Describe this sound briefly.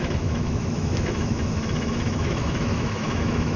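Truck running down the road: a steady low engine drone and road rumble with a faint even hum.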